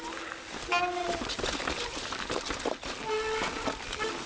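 Mountain bike disc brakes squealing in short horn-like tones, one about a second in and a longer one after about three seconds, over the clatter and knocks of the bike rolling down a rocky trail.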